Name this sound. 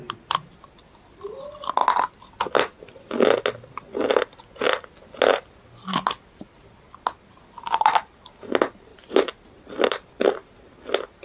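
chewing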